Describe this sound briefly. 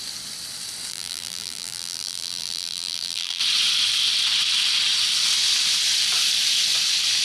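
Butter sizzling in a hot nonstick frying pan.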